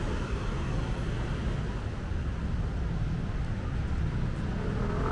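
City street traffic: a steady low rumble of passing cars and engines.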